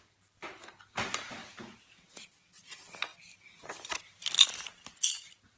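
A baby handling a picture puzzle board and its pieces: irregular clatters, knocks and scrapes, the loudest a little before four and a half seconds in.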